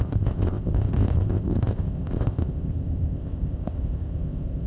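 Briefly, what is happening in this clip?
Muffled handling noise of a phone recording from a pocket or bag: fabric rubbing and scraping on the microphone over a low rumble.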